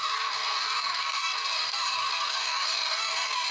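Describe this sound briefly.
Craftex CX605 mini milling machine running under no load at about 1,000 RPM, its spindle motor and gear drive giving a loud, steady whine and rattle that the owner calls a little noisy.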